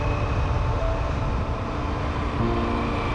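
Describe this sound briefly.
Motorcycle riding along a paved road: a steady mix of engine and road noise, with a few held tones.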